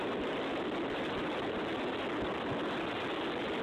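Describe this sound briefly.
Jawa 350 type 639 two-stroke twin motorcycle engine running at a steady cruising speed, heard on board with loud wind rush over the microphone.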